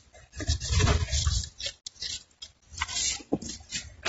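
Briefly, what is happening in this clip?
Long Siberian iris leaves rustling and swishing against each other as they are gathered and braided by hand, in a string of short swishes at irregular intervals.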